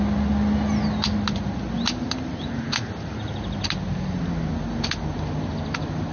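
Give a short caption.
Sharp, irregular metallic clicks and taps from handling a vintage Industar-29 camera lens, its rings and metal barrel clicking as it is turned in the hands; three clicks stand out as louder.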